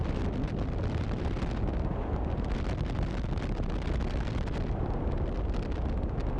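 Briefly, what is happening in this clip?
Loud, steady rush of freefall wind blasting across the microphone of a skydiver's body-worn camera.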